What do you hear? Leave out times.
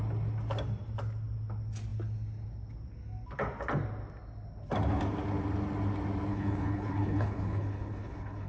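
Charles CH-430 metal lathe running under power: its 5 hp motor hums steadily while the headstock levers are shifted with clicks and clunks.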